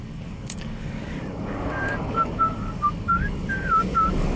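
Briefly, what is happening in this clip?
A person whistling a tune.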